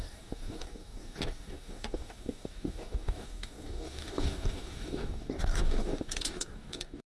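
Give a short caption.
Handling noise and wind rumble on a phone's microphone as a person walks to a car and climbs into the driver's seat, with scattered knocks, scrapes and clicks.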